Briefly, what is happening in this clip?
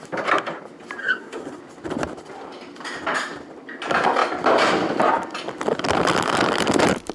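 Handling noise from a plastic-wrapped burrito on a paper plate.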